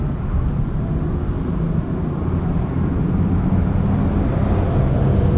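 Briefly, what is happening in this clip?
Roadside traffic: motor vehicle engines running nearby over steady outdoor street noise.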